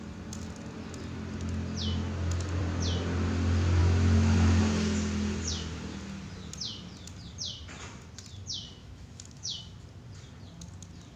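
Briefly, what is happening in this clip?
A small bird chirping over and over.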